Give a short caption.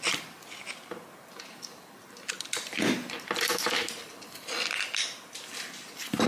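Parts of an old jigsaw being handled during a teardown: scattered clicks, knocks and short scrapes of plastic and metal pieces.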